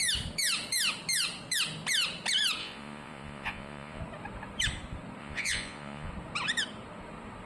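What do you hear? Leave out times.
Indian ringneck parakeet giving short, shrill calls that each drop in pitch.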